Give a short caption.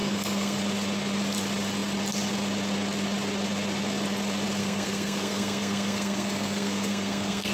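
Steady low electrical hum from a running kitchen appliance.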